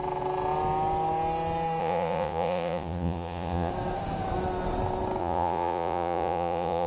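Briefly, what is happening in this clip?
Onboard sound of a minimoto racing minibike's small engine, revs climbing in a rising whine along each straight and dropping away into each corner, over and over.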